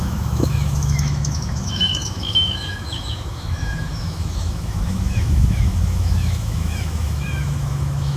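Small birds chirping and calling faintly, many short scattered notes, over a steady low hum of outdoor background noise.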